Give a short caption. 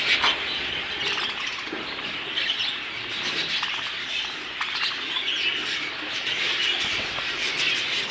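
A flock of budgerigars chattering and chirping continuously, a dense mass of short overlapping calls.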